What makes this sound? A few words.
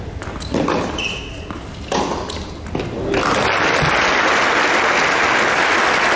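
tennis rally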